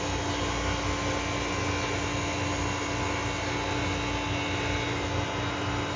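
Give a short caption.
A steady low electrical hum over quiet room tone.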